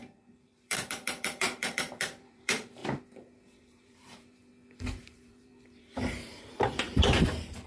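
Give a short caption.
Irregular knocks, thuds and clicks from a front-loading washing machine's door and controls being handled.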